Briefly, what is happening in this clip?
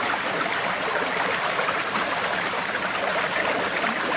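Small stream flowing steadily over its bed: a continuous rush of running water.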